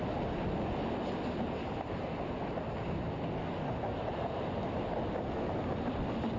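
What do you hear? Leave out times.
Steady, loud rumble of wind buffeting the microphone of a camera mounted on a moving bicycle, mixed with the noise of car traffic on the roadway alongside.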